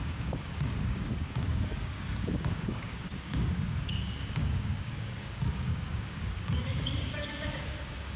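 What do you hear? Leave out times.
A basketball bouncing and being dribbled on a wooden gym floor during a game, with sharp echoing impacts throughout.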